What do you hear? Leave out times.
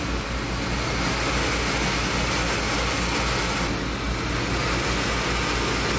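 Samsung Bespoke Jet clean station auto-emptying the vacuum's dust container.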